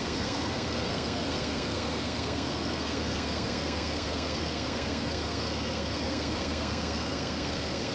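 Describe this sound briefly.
Propeller aircraft's engine and propeller noise heard inside the cockpit in flight: a loud, steady drone with a low hum under an even hiss, unchanging throughout.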